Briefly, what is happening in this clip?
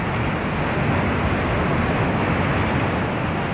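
Ocean waves washing in a steady rush.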